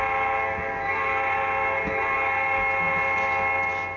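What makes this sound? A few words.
alarm beacon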